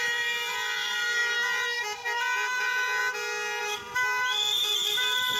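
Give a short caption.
Many car horns honking at once in long, overlapping blasts from a slow-moving line of passing cars, with engine and tyre noise beneath.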